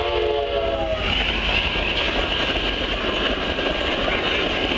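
Talgo passenger train passing close by. The locomotive's multi-tone horn sounds a steady chord that cuts off about a second in, then the loud, steady rush of the train's wheels on the rails as the cars go by.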